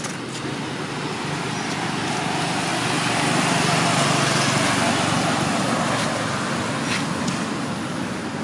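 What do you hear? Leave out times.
A road vehicle passing by.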